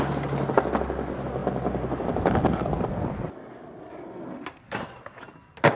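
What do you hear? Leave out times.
Skateboard wheels rolling over rough street pavement, with a series of sharp cracks of the board striking the ground.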